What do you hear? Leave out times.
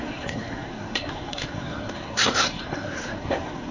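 A person eating by hand: chewing and wet mouth clicks. Scattered soft clicks.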